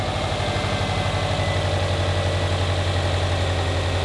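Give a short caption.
2007 Subaru WRX STI's EJ25 turbocharged flat-four idling steadily and smoothly, freshly resealed and left running to burp air out of the cooling system.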